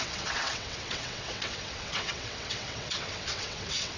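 Footsteps crossing a porch floor: short sharp clicks roughly two a second, after a louder scuffing burst at the start.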